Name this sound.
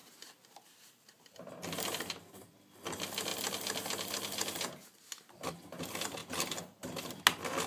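sewing machine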